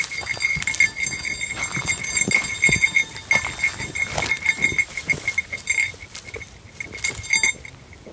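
A hound whining high and thin in pulses while she noses into brush. Her collar tags clink and twigs and pine needles rustle.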